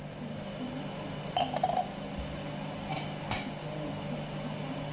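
Stainless steel tumblers clinking and knocking as they are picked up and handled: a quick cluster of ringing clinks about one and a half seconds in, then two sharper knocks about a second later.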